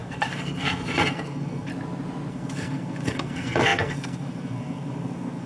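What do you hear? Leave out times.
Chef's knife cutting raw chicken breast into chunks on a plate.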